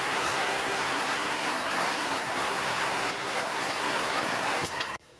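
Heavy rain falling steadily as a dense, even hiss with a few louder drops. About five seconds in it cuts off abruptly to a much quieter background.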